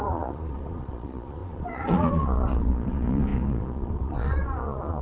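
Kitten meowing three times, each call falling in pitch, about two seconds apart. It is crying, seemingly because it does not want to be kept isolated alone.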